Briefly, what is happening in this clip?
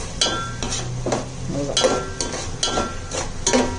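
Spoon stirring frying tomato masala in a pan, knocking and clinking against the pan many times in an uneven rhythm, over a low sizzle of the masala frying in oil.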